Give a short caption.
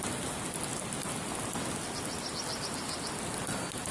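Log campfire, a nodya of two long logs stacked one on the other, burning low and crackling with scattered sharp ticks and pops over a faint steady hiss.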